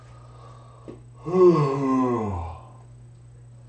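A person's drawn-out groan while stretching, falling steadily in pitch over about a second, with a breathy edge. A small click comes just before it.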